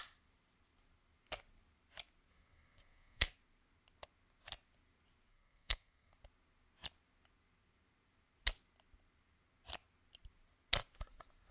Sound effects > Objects / House appliances
FX Cigarette Lighter 01
Smoke 'em if you get 'em.
zippo, cigarette, smoking, lighter, fx